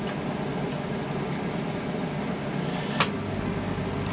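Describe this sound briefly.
Steady low mechanical hum with a few short clicks.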